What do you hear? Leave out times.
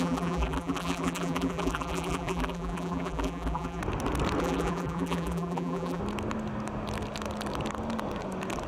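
Wind buffeting the microphone over the steady rush of surf, crackling on the mic.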